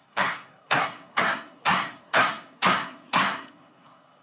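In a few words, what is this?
wood knocks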